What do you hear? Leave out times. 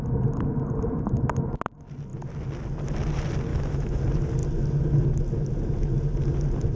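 Heavy rain and wind noise on a bicycle-mounted action camera riding fast on a wet road, with frequent sharp ticks of raindrops striking the camera housing.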